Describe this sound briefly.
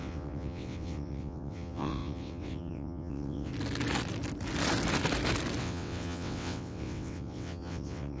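Rustling and crunching of leaves, grass and sticks being handled and stepped through.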